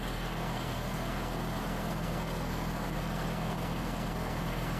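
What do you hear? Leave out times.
Truck engine idling with a steady low hum, driving the hydraulic loader crane that is lowering a heavy weaving loom onto the truck bed.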